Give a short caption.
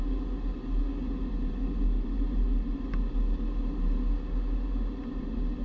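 Steady rumble of air rushing over a G103 Twin Astir glider's cockpit on aerotow, with a steady engine drone from the tow plane ahead running under it.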